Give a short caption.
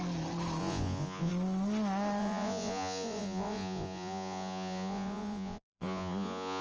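Rally car engine revving hard, its pitch climbing and dropping again and again as it accelerates, lifts and changes gear through a tight hairpin.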